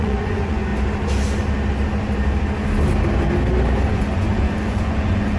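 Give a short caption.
Inside the cabin of a 2006 NABI 40-LFW CNG transit bus under way.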